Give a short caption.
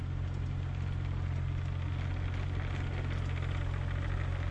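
Compact excavator's engine running steadily as the machine travels on its tracks, growing slightly louder as it comes closer.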